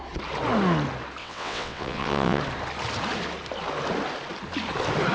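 Kayak paddle strokes in a fast, shallow river riffle: rushing water throughout, swelling with each stroke about every second and a half.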